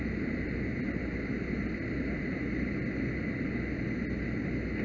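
A motor running steadily and loudly, a constant drone with hiss and no change in pitch.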